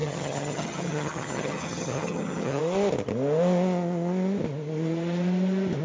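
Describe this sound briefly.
Citroën C3 R5 rally car's turbocharged 1.6-litre four-cylinder engine driven hard. Its pitch climbs through the gears and drops sharply under braking and downshifts, again and again as it passes through the bends.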